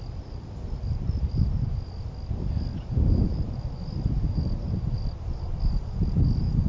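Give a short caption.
A steady, high-pitched insect trill with a rapid pulse runs under low rustling and thuds from footsteps through grass.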